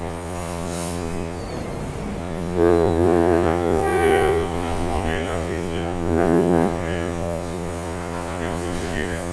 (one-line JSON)
{"title": "Martin Buber St, Jerusalem - Frank Sinatra Restaurant at the Hebrew University", "date": "2019-04-01 12:10:00", "description": "Frank Sinatra Restaurant at the Hebrew University", "latitude": "31.79", "longitude": "35.25", "altitude": "821", "timezone": "Asia/Jerusalem"}